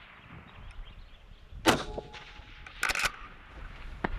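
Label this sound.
rifle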